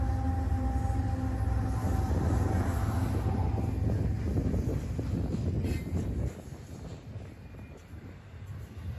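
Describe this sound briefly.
Union Pacific diesel locomotives passing close with a deep engine rumble.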